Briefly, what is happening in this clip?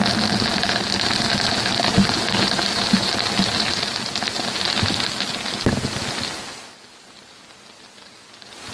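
Underground noise recorded down a 22 m borehole: dense crackling and pattering with many sharp ticks over a faint steady hum, which the uploader claims is North Korean tunnel-digging work.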